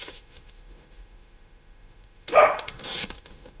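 A dog gives a single short, loud bark about two and a half seconds in, over quiet handling of cardstock at a paper trimmer.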